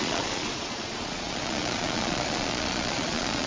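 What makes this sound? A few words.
waterfall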